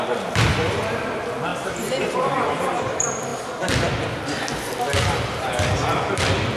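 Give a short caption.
A basketball bouncing on a hardwood gym floor several times at uneven intervals, each bounce a short thump that echoes in the hall.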